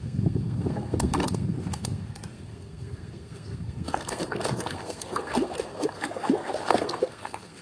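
Water sloshing and splashing in a plastic basin as muddy plastic toys are swished and rinsed by hand, with a few sharp knocks of plastic toys about a second in.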